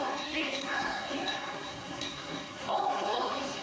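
Hoofbeats of a horse moving over the sand footing of an indoor riding arena, with a person's voice heard at the start and again, louder, near the end.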